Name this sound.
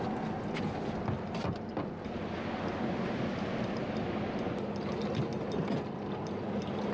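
wind and water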